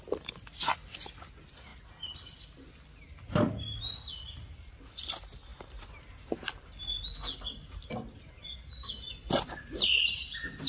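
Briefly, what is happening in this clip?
Wild birds singing.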